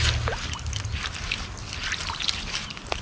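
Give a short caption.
Water trickling and dripping off a black poly aerator line as it is hauled hand over hand out of a farm dam, with small splashes.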